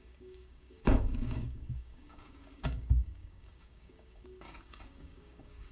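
Tea things being handled on a hard surface: one sharp, loud knock about half a second in that dies away over about a second, then two quieter knocks in quick succession near the middle.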